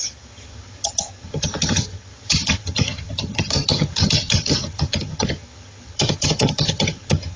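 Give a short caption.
Computer keyboard typing.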